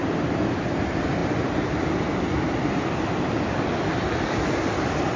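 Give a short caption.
Ocean surf breaking on a sandy beach in a rough sea: a steady, low rushing of waves.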